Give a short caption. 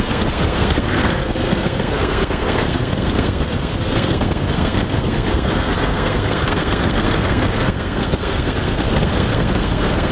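Steady wind rush buffeting the camera microphone, with road noise underneath, from a Yamaha FJR1300AE touring motorcycle cruising at motorway speed.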